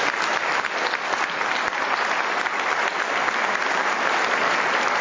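Crowd applause: many hands clapping steadily in a hall, from the audience and the people on stage.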